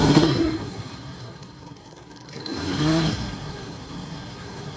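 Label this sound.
outboard motor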